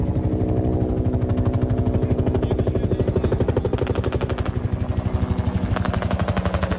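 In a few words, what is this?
helicopter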